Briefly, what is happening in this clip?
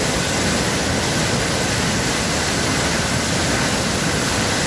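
Floodwater rushing and churning in a river in spate, a loud steady roar of white water.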